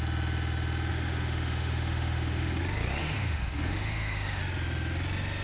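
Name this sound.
motorcycle engine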